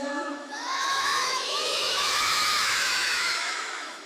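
A crowd of children shouting and cheering together, swelling to its loudest in the middle and dying away near the end.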